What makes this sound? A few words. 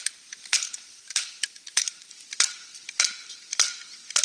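bow saw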